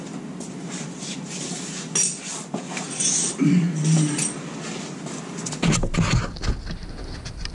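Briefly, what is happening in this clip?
Wrench and metal hardware clicking and clinking on the transfer case shifter linkage and bracket as it is fastened by hand.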